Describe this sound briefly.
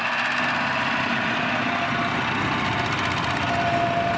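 Single-cylinder diesel engine of a two-wheel walking tractor chugging steadily while it pulls a trailer loaded with rice sacks.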